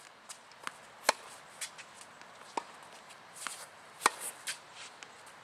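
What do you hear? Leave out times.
A tennis ball hit back and forth with rackets on a hard court in a steady rally.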